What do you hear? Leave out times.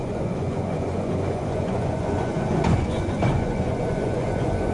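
Rail bike's steel wheels rolling along the track with a steady rumble, with a sharp clack now and then as they pass over rail joints.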